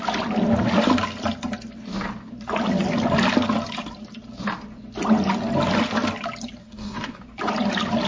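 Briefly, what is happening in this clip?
Hands swishing and scooping crabapples in a stainless steel sink full of water.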